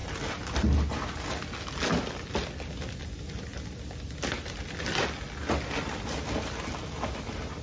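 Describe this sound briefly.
Plastic bag of baby carrots crinkling as it is picked up and opened, with several knocks of things being handled on the counter.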